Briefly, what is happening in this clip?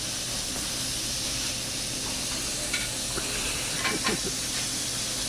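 Steady hiss and sizzle of food frying on a diner's flat-top griddle, over the steady hum of the kitchen's exhaust hood.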